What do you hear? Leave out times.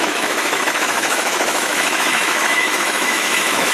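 Kamov Ka-27 Helix coaxial-rotor helicopter hovering close by: a steady, loud rotor and engine noise with a thin, high, steady whine running through it.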